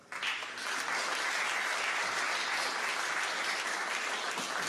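Theatre audience applauding, breaking out suddenly just after the start and holding steady and loud.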